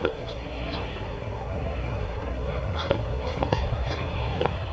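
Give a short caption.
Waterfowl calling across open water.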